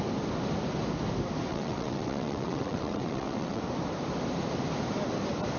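Steady, even rush of water pouring over the rocky falls and rapids of a river waterfall.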